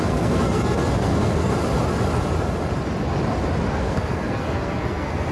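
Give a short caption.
Surf on a sandy beach.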